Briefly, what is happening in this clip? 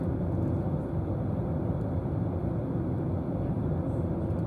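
Steady low cabin noise of a jet airliner in cruise: the engines and the air rushing past the fuselage, heard from a window seat.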